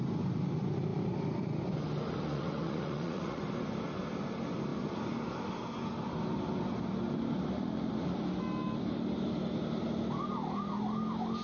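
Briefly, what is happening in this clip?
Slow, heavy traffic on a climb: bus and motorcycle engines running in a steady low rumble.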